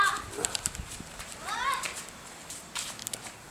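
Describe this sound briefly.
A young child's high-pitched squeals while playing.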